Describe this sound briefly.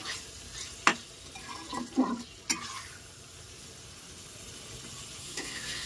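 Flat spatula stirring and scraping chunks of taro root through thick masala in a kadhai, a run of irregular scrapes and taps against the pan, with light sizzling of the masala frying underneath.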